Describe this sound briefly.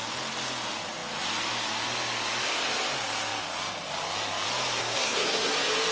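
Two-wheel-drive pulling truck's engine under full load, dragging a weight-transfer sled down the track.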